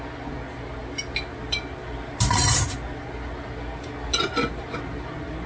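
Glass jar of olives clinking against a glass mixing bowl a few times, with one louder half-second clatter about two and a half seconds in.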